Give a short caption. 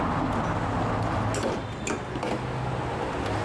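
Steady hum of street traffic, with scattered sharp clicks and knocks from marinated chickens and bamboo skewers being handled in a steel trough.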